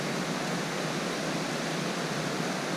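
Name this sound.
river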